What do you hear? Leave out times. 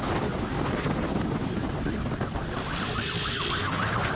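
Police motorcycle ridden hard in pursuit: the engine revs up and down under heavy wind rush on the on-board microphone, and a siren sounds on and off over it.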